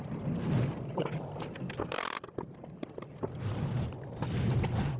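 Screwdriver tip scraping and clicking against the rusty metal inside a blender's motor base, with a cluster of sharp knocks about two seconds in and scratchy scraping near the end.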